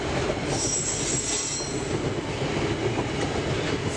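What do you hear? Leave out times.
Container wagons of a KiwiRail freight train rolling past at speed: a steady rumble of steel wheels on rail with clickety-clack from the rail joints, and brief high-pitched wheel squeals now and then.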